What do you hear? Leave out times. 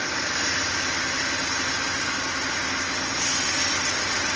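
Norfolk Southern freight train led by GE D9-44CW and AC44C6M diesel locomotives, engines running as it approaches, growing steadily louder.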